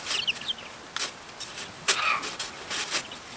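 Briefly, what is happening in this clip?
Silkie chickens clucking and chirping in short calls, mixed with frequent sharp clicks and rattles of baling wire being uncoiled and worked with pliers.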